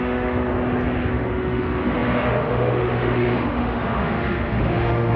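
Turboprop airliner's engines at takeoff power as it lifts off and climbs away: a steady propeller drone, with a tone that drops in pitch about two and a half seconds in.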